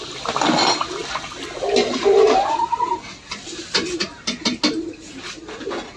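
Steel slotted spoon clinking and scraping against a steel kadhai and plate as fried pitha are lifted out of the oil, with a row of sharp clicks about three and a half to four and a half seconds in. A short pitched call that rises in pitch sounds in the background about one and a half seconds in.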